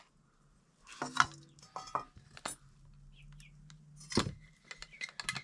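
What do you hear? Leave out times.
Metal spoon clinking and scraping against stainless steel plates and bowls as food is served out, in irregular clatters with short pauses between them.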